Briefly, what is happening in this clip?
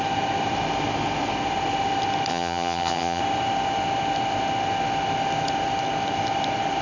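The two three-bladed top-discharge condenser fans of a commercial air-conditioning unit running steadily: a loud rush of air with a steady whine from the fan motors.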